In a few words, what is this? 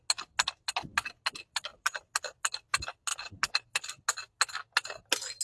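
breaking bottle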